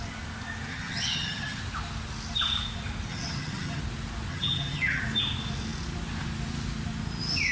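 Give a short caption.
Birds calling with short chirps that slide downward in pitch, scattered irregularly, over a steady low background rumble and a faint steady hum.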